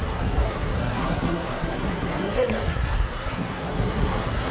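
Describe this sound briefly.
Wind buffeting the microphone over the steady rush of water along a sailing yacht's hull and breaking seas.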